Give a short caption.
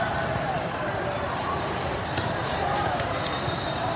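Busy indoor volleyball-hall din: a steady wash of many voices, with frequent sharp slaps of volleyballs being hit and bouncing off the courts throughout.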